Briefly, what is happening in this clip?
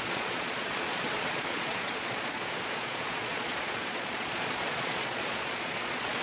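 Heavy rain falling steadily on leaves, an even hiss without let-up.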